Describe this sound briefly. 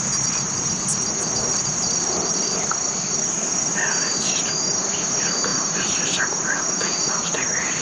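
Steady, unbroken high-pitched insect chorus in the woods.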